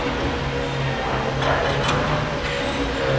Bachweg, Ischgl, Österreich - Ischgl Dorf
Aussenaufnhame in Ischgl. Baulärm, Fahrzeuggeräusche.
Ischgl, Austria, 3 June 2019